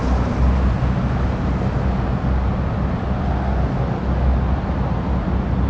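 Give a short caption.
Steady city road traffic: cars and other vehicles running along the road, a continuous low hum of engines and tyres.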